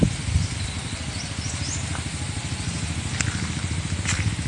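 Rural outdoor ambience: a steady low rumble with a fast flutter, and a couple of short high chirps in the second half.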